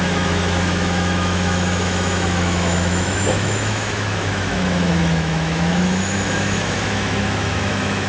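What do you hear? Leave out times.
Heavy diesel engine of a Bauer MC 64 crawler crane running steadily, a low drone whose pitch shifts and dips briefly now and then as the load changes.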